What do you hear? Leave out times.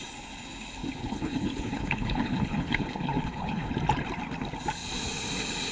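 Scuba regulator breathing underwater: a short hissing inhale.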